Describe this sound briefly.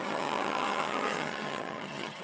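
Engines of two dirt-track race cars running hard at speed.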